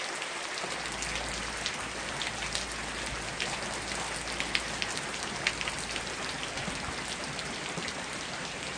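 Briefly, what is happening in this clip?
Steady rain falling on grass, puddles and a gravel lane, with many separate drop hits standing out from the even hiss.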